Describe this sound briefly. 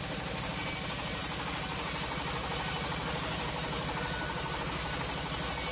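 Homemade bandsaw sawmill running steadily, with an even, rhythmic low pulsing from its drive, as a teak beam is fed along the band blade.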